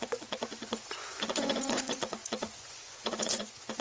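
A baby squirrel scrambling on a blanket: rapid small scratches and clicks of its claws on the fabric, with a short low hum about halfway through and a louder rustle near the end.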